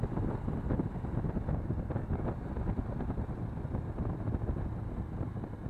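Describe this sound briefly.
Motorcycle riding along an open road: wind rushing over the handlebar camera's microphone, with engine and road noise underneath.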